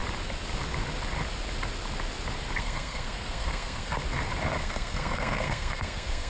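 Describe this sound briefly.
Underwater river ambience.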